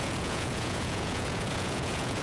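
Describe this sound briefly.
Motorcycle riding at a steady pace: wind rushing over the bike-mounted camera's microphone, with the engine running underneath in an unbroken low drone.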